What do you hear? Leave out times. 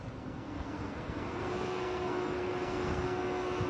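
Diesel engines of heavy earthmoving machinery running under load, a steady drone with several humming tones.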